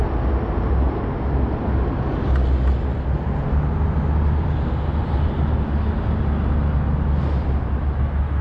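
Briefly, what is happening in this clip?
Steady outdoor background noise: a loud low rumble with a broad hiss above it.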